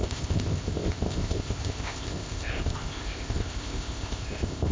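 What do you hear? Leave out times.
Wind rumbling on the microphone during a bicycle ride, with a few light clicks and ticks scattered through it.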